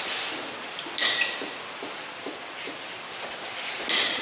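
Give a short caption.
A whiteboard being wiped with a hand-held duster: a few sharp knocks and short scrapes of the duster against the board at irregular intervals, with fainter taps between them.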